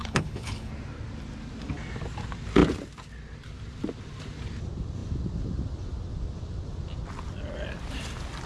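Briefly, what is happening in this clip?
Clicks and knocks of an RV's exterior compartment latch and hookup fittings being handled, over a steady low rumble.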